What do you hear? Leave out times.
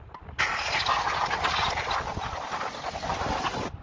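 Aerosol spray can hissing in two short bursts.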